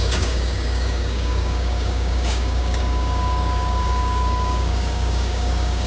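MAZ-203 city bus riding, heard from inside the cabin: a steady low engine and road rumble, with a thin steady whine for a few seconds in the middle and a couple of faint rattles.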